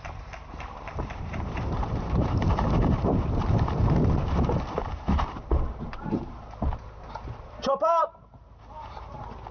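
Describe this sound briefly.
Movement noise on an airsoft player's body-worn camera.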